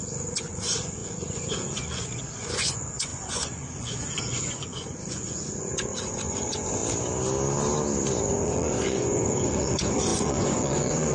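Insects drone steadily in the background while crunchy bilimbi fruit is chewed, with short crisp clicks in the first half. From about halfway a louder low hum with a wavering pitch joins and becomes the loudest sound.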